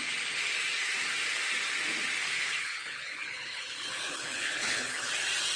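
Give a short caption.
Sliced tomatoes hitting hot oil in a steel wok.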